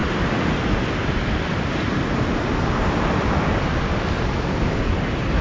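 Ocean surf washing onto a beach, a steady rush of noise, with wind rumbling on the microphone.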